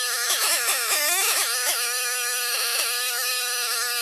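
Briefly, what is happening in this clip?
String trimmer whining as it cuts weeds, its motor repeatedly speeding up to a steady high pitch and dropping back as the throttle is pulsed.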